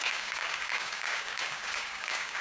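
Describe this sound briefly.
Audience applauding.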